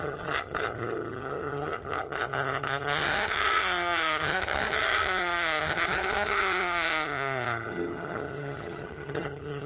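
Toyota Corolla sedan's 4A-GE blacktop engine revved repeatedly through a large single exhaust: quick blips at first, then several higher, longer climbs and falls in pitch in the middle, settling back to idle near the end.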